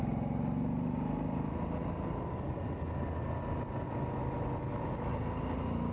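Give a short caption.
Moto Guzzi V85TT's air-cooled transverse V-twin under way, its pitch climbing slowly as it pulls up a grade.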